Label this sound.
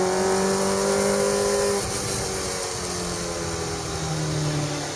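motorcycle engine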